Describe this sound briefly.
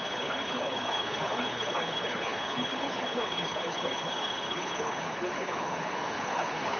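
Loud, steady city traffic and engine noise heard from the upper deck of a moving sightseeing bus, with a faint steady high whine running through it.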